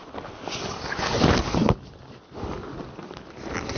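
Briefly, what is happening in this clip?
Golf cart cover of fabric and crinkly clear plastic rustling and crackling as it is hauled up and draped over a tractor's sunshade.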